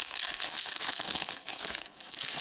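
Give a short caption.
Gold foil wrapper of a 2014-15 Upper Deck Masterpieces hockey card pack being torn open and crinkled by gloved hands: a dense, continuous crackling rustle.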